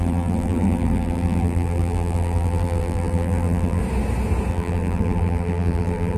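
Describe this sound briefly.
Boat engine running steadily, a loud low drone with a steady hum, heard from on board.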